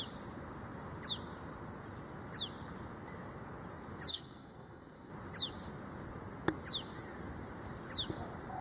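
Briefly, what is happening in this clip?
Common tailorbird calling.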